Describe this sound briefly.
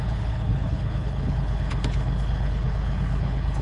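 Truck engine running steadily at low speed, heard from inside the cab.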